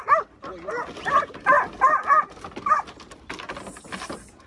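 Working sheepdog barking repeatedly, about three short barks a second, as it backs and forces sheep along a packed yard race. The barking stops about three seconds in, followed by a few sharp knocks.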